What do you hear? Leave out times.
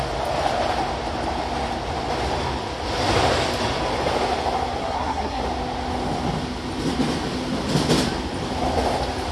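Running sound inside the motor car of an E233 series 7000 electric commuter train at speed: a steady rumble of wheels on rail, with the steady hum of the traction motors.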